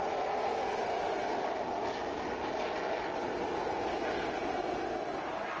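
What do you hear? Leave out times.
Lockheed TF-104G Starfighter's J79 turbojet running in afterburner during the takeoff roll: loud, steady jet noise that holds throughout.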